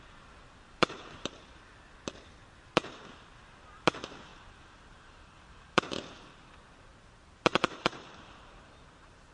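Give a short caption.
'Open Grave' 200-gram aerial repeater cake firing.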